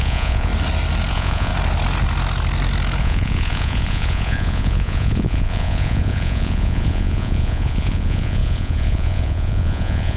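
Light aircraft's piston engine and propeller running steadily at low power, a loud, even drone.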